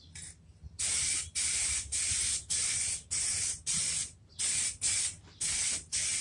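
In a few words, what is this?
spray paint can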